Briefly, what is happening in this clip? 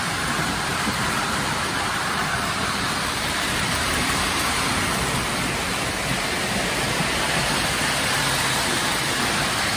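Lionel O gauge model trains running on metal three-rail track, a steady even whirr that swells slightly now and then.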